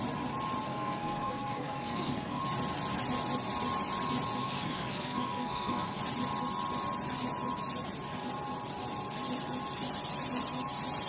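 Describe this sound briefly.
Automatic multi-colour UV screen printing machine for tubes running: a steady mechanical noise carrying two high, even tones.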